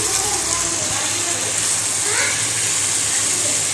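Beef spleen masala sizzling in oil in a pan, a steady hiss as the thick gravy is fried down (bhuna).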